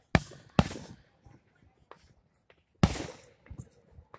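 Aerial firework shells bursting: two sharp bangs about half a second apart near the start, then a third about three seconds in, each dying away over about half a second.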